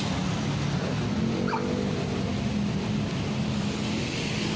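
Street traffic noise with a steady low engine hum, and one brief high yelp about one and a half seconds in.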